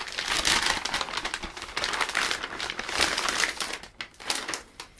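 Metallic anti-static bag crinkling as a motherboard on its foam tray is slid out of it: dense crackling for about four seconds, then only a few scattered crinkles near the end.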